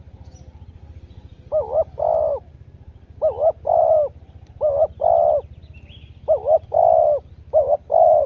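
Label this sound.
dove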